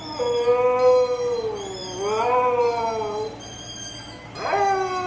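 Husky howling in long, drawn-out calls that rise and fall in pitch, three in a row, copying another husky's howls played from a phone.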